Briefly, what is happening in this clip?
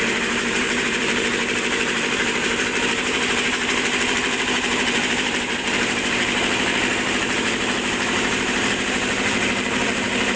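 Stationary engine running steadily as it belt-drives a sawmill bandsaw.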